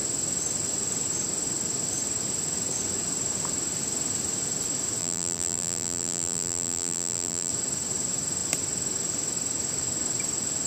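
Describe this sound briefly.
An insect trilling steadily at a high pitch.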